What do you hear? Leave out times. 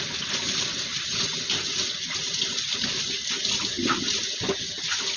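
Kitchen tap running steadily into a sink, with water splashing.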